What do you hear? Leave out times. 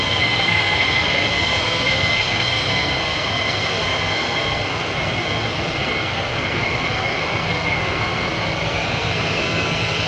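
F-15E Strike Eagle's twin jet engines whining steadily at taxi power, a constant high tone over a wash of jet noise.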